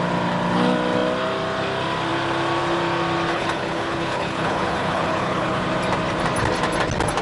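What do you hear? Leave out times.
A Detroit Diesel two-stroke diesel engine running under load in the cab of a White 4000 truck as it drives slowly. The engine note is steady.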